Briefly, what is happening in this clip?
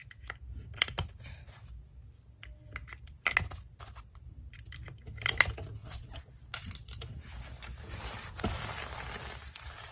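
Small plastic toy figure and playset pieces being handled and set down on a fabric sheet: scattered light clicks and taps.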